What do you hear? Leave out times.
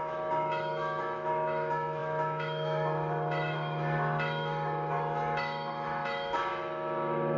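Six-bell church bell concerto in D (RE3), cast by the Picasso foundry, rung by hand in the Ligurian 'a ducale' style: the clappers strike the bells in quick overlapping patterns and the tones hang over one another. It is heard close up inside the belfry.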